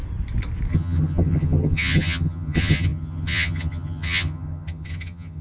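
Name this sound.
ratchet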